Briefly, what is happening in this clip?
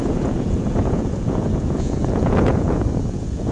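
Strong gusty wind buffeting the microphone, a loud rumbling rush that swells and dips throughout.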